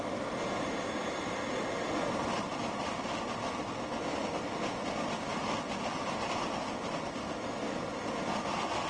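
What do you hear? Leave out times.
Homemade electric jet engine running steadily: a brushless electric motor spins a centrifugal compressor that blows air through a burning kerosene combustion chamber, giving a continuous loud rushing noise with no change in speed.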